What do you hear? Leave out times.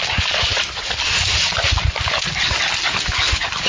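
A litter of puppies scuffling and playing on pavement: many small irregular clicks and taps of paws and claws, a few faint high squeaks, and low bumps.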